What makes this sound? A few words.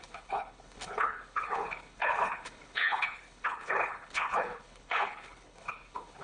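paint roller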